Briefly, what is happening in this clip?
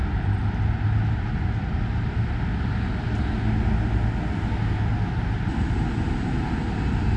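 Steady roar of heavy road traffic on a wide multi-lane avenue.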